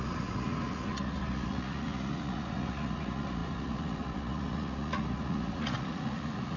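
JCB backhoe loader's diesel engine running steadily under digging load as the backhoe arm swings and digs, with a few sharp knocks over the engine noise.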